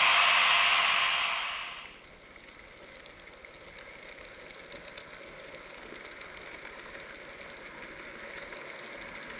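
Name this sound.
model locomotive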